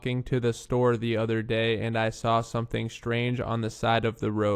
Speech > Solo speech
A male speech sample
Voice, Male, Speech